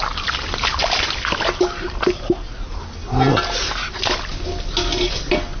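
Repeated splashes and sloshing in shallow muddy water from bare feet and hands moving through it, with a short rising call about three and a half seconds in.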